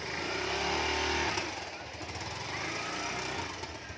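Small motorcycle engine running, revved up about a second in and then easing off as the bike moves away.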